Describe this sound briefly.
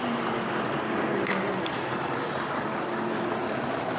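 Tri-ang model train running on the track: a steady electric motor hum that wavers in pitch, with the rattle of wheels on the rails and a few sharp clicks.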